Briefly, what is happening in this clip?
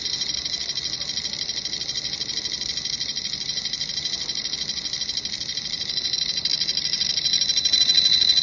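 Cornet electrosmog meter's audio indicator in RF mode, giving a steady fast buzz with a high whine as it picks up the 2.4 GHz Bluetooth radio of wireless earbuds.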